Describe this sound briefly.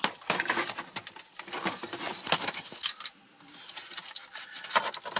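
Hard plastic dashboard fascia and wiring plugs of a VW T5 Transporter clicking, knocking and rattling irregularly as they are worked loose by hand, with a few sharper knocks.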